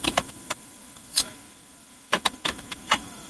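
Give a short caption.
Scattered keystrokes on a computer keyboard while a file path is typed with Tab completion.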